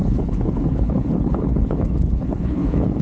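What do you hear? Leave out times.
Wind buffeting a bike-mounted camera's microphone at racing speed: a loud, steady, fluttering rumble, mixed with road noise from the bicycle.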